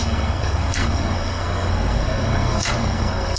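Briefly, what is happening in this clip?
A few short, sharp clicks and taps as the back cover of a UHER 4000 L portable reel-to-reel recorder is lifted off its case and handled, over a steady low hum.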